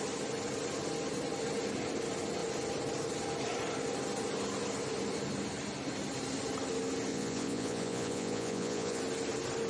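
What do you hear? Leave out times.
Steady machinery hum in a welding workshop.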